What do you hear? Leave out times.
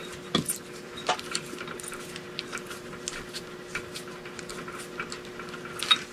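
Small hardware being handled and picked through, a scattering of light clicks and clinks at irregular intervals, over a steady low hum.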